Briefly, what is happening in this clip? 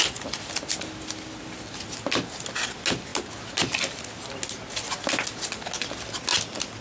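Glossy Panini Prizm and Mosaic basketball cards being flipped through one at a time by hand.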